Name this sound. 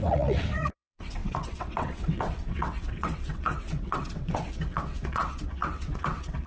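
dog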